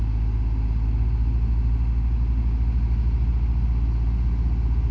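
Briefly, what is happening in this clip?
Dongfeng 8x4 dump truck's diesel engine running under load, a deep steady rumble.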